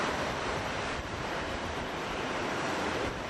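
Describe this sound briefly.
Jet engines of a taxiing Airbus A330 airliner: a steady rush of jet noise with a faint high whine.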